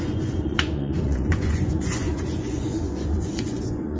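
A sheet of paper being folded and creased by hand on a table: soft rustling and sliding, with one sharp tick about a second in.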